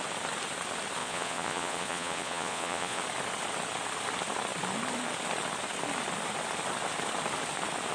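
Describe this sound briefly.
Steady rain falling on a plastic tarp shelter, a continuous even hiss of drops.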